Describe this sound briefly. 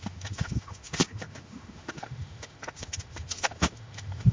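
Old wooden boards and sticks clattering and knocking as they are picked up, dragged and handled in yard debris, with rustling underfoot; the knocks are irregular and many.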